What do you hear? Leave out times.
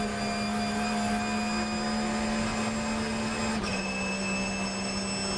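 Porsche 911 GT3 R's 4.0-litre flat-six racing engine heard from inside the cockpit at high speed.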